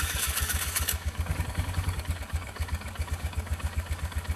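Polaris Sportsman 500 HO's single-cylinder four-stroke engine catching on the starter and settling into a steady, evenly pulsing idle, with a bright rush of noise in the first second. It is being run with the reservoir oil line clamped off to prime the oil pump after an oil change.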